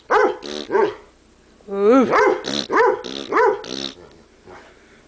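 Dog barking in a vocal, back-talking way: a few arching barks, a short pause, then a drawn-out sliding whine-bark followed by a quick string of about six barks that stops a little after four seconds in.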